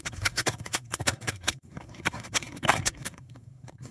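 Plastic snap clips of an HP laptop's case clicking and popping as a metal pry tool works along the seam and separates the keyboard deck from the bottom cover: a rapid, irregular run of sharp clicks.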